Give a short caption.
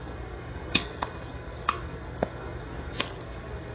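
Several sharp clinks and taps on a metal sheet pan, a couple ringing briefly, with wet squishing as sauce-covered shrimp and seafood are handled for eating.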